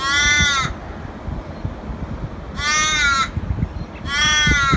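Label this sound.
crow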